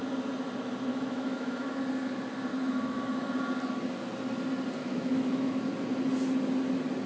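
Steady electrical hum and fan whir of a powered-up 1994 Daewoo Puma 15 CNC lathe, from its control cabinet and cabinet cooling fans, with one constant low tone.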